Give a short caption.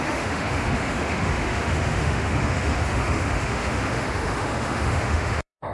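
Muddy flash-flood torrent rushing down a wadi: a steady, even rush of water noise, heavy in the low end.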